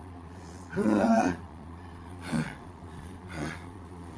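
Wrestlers' exertion sounds: a man's strained groan with a wavering pitch about a second in, then two short breathy grunts about a second apart.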